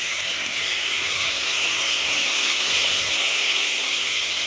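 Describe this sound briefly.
A load of corn cobs tipping out of a trolley and pouring onto a pile.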